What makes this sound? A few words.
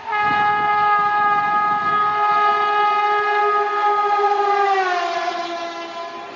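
train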